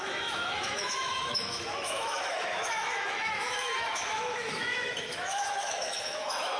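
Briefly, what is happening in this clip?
Basketball dribbled and bouncing on a hardwood gym court during play, mixed with players' voices echoing in the large gym.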